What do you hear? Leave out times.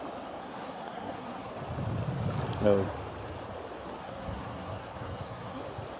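Steady rushing of the flooded Great Morava river's water.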